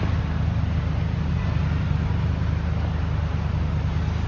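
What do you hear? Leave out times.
A steady low hum.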